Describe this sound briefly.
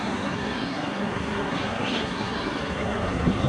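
Diesel engines of a Class 121 'bubble car' single-car railcar running as it pulls away and recedes, a steady drone.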